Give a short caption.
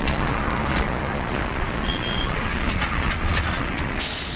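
Highway traffic noise from a moving vehicle, with cars passing close alongside and a steady rumble of engines and tyres.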